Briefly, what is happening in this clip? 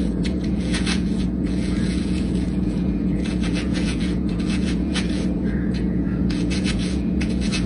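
A small knife shaving thin slivers off a whole onion held in the hand: many short scraping cuts at an uneven pace, over a steady low hum.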